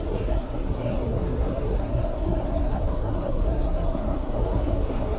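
Electric motor and propeller of a 3D-printed V-turn flying wing humming at a steady pitch on its landing approach, heard from an onboard camera over heavy wind rush on the microphone. The pitch rises slightly about a second in and drops a little near the end.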